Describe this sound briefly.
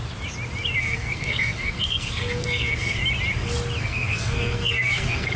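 Woodland birdsong fading in out of silence: many small birds chirping and twittering in quick, short calls over a low, steady outdoor rumble.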